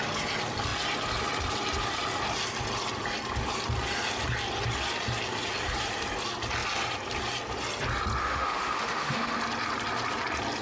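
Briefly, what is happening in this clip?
Chicken, onions and diced red peppers sizzling in a non-stick wok while a spatula stirs them, with frequent knocks and scrapes of the spatula against the pan.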